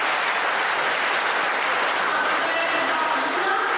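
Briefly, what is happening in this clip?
Audience applauding steadily, with a few voices heard over the clapping.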